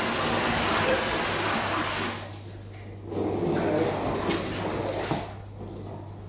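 Water gushing from a hose into a flood-test tank: a loud, even rushing that drops away about two and a half seconds in, followed by lower splashing and gurgling that comes and goes, over a steady low hum.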